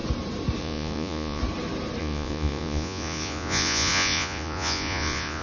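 Short, repeated bursts of hissing spray from a car-wash nozzle, starting about three and a half seconds in, over a low rumble with scattered thumps.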